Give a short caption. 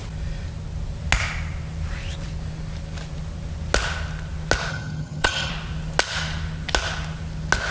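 Hatchet chopping into a short log on a stump to split it: dozens of sharp wooden knocks at uneven intervals, some with a brief ring.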